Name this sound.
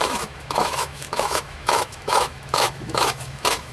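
snow shovel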